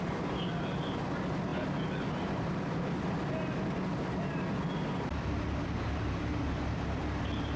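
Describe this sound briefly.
Fire engine diesel engines running steadily.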